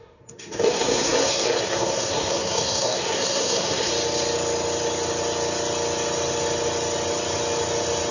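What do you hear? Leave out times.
Schulz Tufão direct-air compressor running, with a steady hum and a hiss of air.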